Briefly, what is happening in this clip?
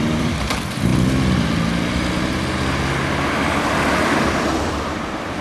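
Suzuki GSX1400's oil-cooled inline-four through a WR'S aftermarket muffler, accelerating away.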